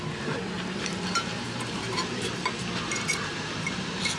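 Metal fork and knife clinking and scraping against a ceramic plate while cutting and pushing filled pasta through cream sauce: a few light, separate clinks over steady low background noise.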